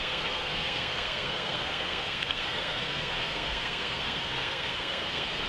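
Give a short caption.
Rushing water of a boulder-strewn creek tumbling through rapids: a steady, full hiss of white water.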